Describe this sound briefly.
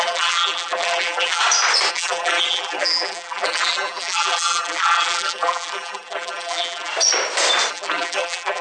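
Steel weapons clashing in sword-and-buckler sparring: a rapid, irregular run of sharp metallic strikes, each ringing briefly.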